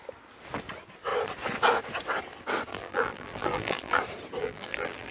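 Golden retriever panting close to the microphone in quick, regular breaths, starting about a second in, with a few sharp clicks among them.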